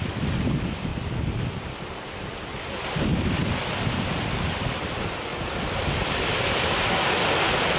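Ocean surf breaking and washing onto a beach, with wind buffeting the microphone in gusty low rumbles. The hiss of a wave's white water swells over the last few seconds.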